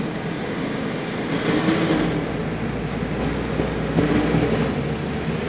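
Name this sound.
road traffic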